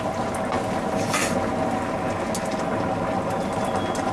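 Small snaps and crackles of green vegetable stems being broken and leaves stripped by hand, a few scattered clicks with one louder snap about one and a half seconds in, over a steady low hiss.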